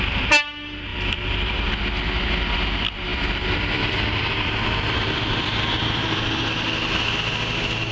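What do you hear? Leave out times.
Class 59 diesel-electric freight locomotive with its EMD two-stroke V16 engine working a heavy stone train, a steady low drone growing louder as it approaches.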